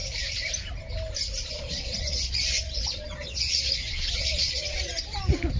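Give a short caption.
A flock of lovebirds chattering: a dense, constant twittering of many shrill chirps at once, with a lower short call repeating steadily underneath.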